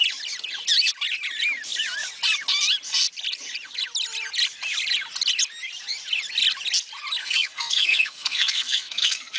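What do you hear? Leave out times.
Many budgerigars chattering together: a dense, unbroken stream of quick high chirps.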